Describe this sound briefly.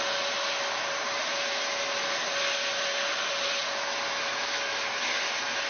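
Heat gun with a narrow nozzle running steadily: a hiss of blown air over a constant motor whine, as it heats and shrinks the adhesive overlap of wrap-around heat-shrink tubing.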